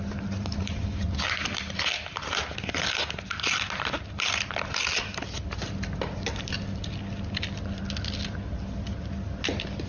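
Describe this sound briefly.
Paper wrapper of a roll of 2-euro coins being slit and torn open by hand.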